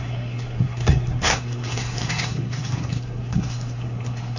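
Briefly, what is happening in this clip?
Trading cards handled by gloved hands: a few taps, clicks and a short rustle as cards are flipped and set down.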